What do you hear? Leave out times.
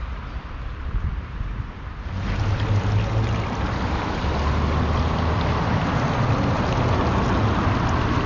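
Outdoor ambience with wind rumbling on the microphone.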